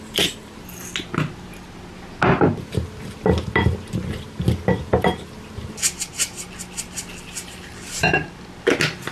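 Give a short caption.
A wooden spoon tossing cucumber pieces in a glass bowl, with repeated, irregular sharp clinks and knocks of the spoon against the glass.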